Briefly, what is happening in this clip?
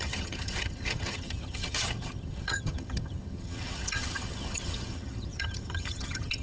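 Spoon clinking and tapping against a small bowl as medicine is spooned up and sipped: faint, scattered light clicks.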